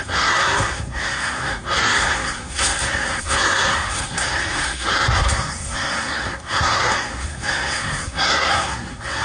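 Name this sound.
breathing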